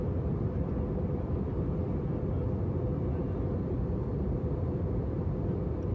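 Steady low cabin rumble inside an Airbus A320-232 in descent, from airflow over the fuselage and its IAE V2500 engines, even and unchanging throughout.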